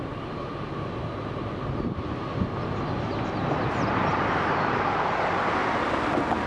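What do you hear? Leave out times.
Freight train approaching and passing, led by a Union Pacific GE AC6000CW diesel-electric locomotive.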